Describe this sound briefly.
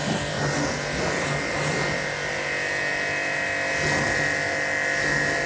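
Aimex D7 1800-watt electric high-pressure car washer running steadily, its motor and pump humming under the hiss of the water jet spraying onto a car's body.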